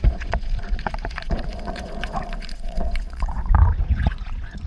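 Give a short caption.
Sea water sloshing and gurgling close around the camera, with scattered knocks.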